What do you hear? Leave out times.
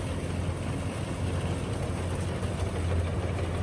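Kubota DC-105X rice combine harvester running steadily as it cuts rice.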